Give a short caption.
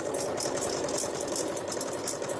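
Domestic sewing machine running steadily as it stitches fabric.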